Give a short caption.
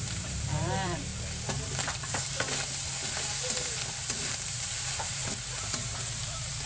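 Broccoli and ground pork sizzling in a stainless steel pan, with a steady hiss of frying and frequent short clicks and scrapes as a wooden spatula stirs against the pan.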